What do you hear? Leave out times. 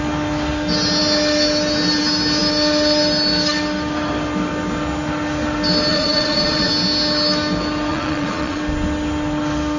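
CNC router spindle cutting an MDF sheet, with a steady whine.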